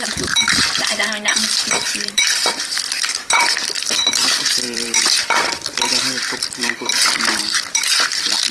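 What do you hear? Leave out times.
A metal spoon scraping and clinking against a ceramic bowl as it tosses pickled crabs with basil, chili and garlic, in a quick, irregular run of clicks and scrapes.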